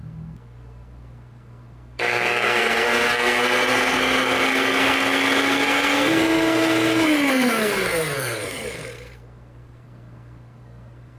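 Handheld electric whisk whipping cream in a glass mug. It switches on suddenly about two seconds in and runs with a whine that slowly climbs, jumps to a higher speed around six seconds, then is switched off and winds down over about two seconds.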